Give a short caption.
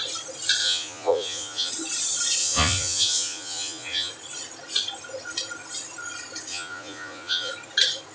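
Diced onion, tomato and green chilli sizzling and popping in a little liquid in a wok, with many small pops and clicks as a spatula stirs and scrapes the pan.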